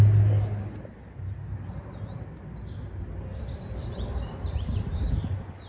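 Small birds chirping and twittering in quick, scattered calls over faint background rumble, with a low steady hum that stops a little over half a second in.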